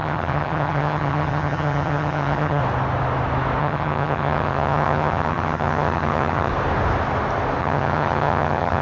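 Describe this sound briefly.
Steady, noisy wash of road traffic, many cars passing.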